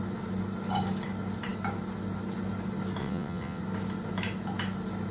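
A few light, scattered clicks and taps of a wooden spatula against a plate as chopped garlic is scooped up, over a steady low hum.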